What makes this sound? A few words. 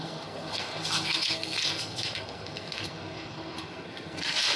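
pencil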